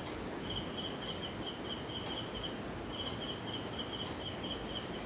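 Insects chirping: a high-pitched pulsed chirp repeating in short runs with brief gaps, over a steady thin high tone.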